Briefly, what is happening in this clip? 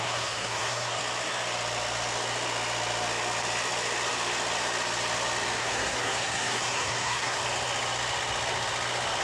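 Tractor engine running steadily while pulling a trailer loaded with bricks.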